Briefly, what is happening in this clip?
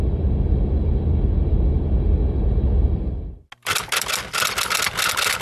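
A steady low rumble as a diesel passenger train approaches in the distance.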